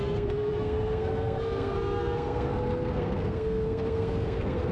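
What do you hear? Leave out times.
Kawasaki ZX-25R's four-cylinder engine with an aftermarket R9 exhaust, heard from the saddle with wind rushing past.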